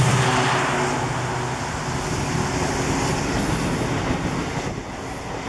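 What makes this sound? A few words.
passenger train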